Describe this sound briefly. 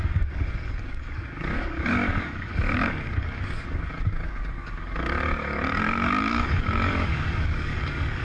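Dirt bike engine running under load over rough ground, its revs rising and falling repeatedly as the throttle is opened and shut, with a heavy low rumble of wind on the microphone and scattered knocks from the bumps.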